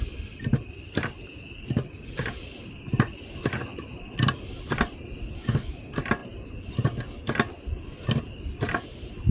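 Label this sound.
oil pump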